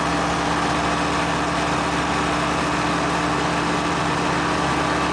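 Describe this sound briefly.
Vega ultralight aeroplane's propeller engine at takeoff power, heard from inside the cockpit.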